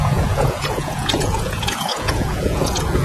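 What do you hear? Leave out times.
Close-miked eating sounds: a man chewing a mouthful of rice, with many small wet mouth clicks, while his fingers mix rice on the plate.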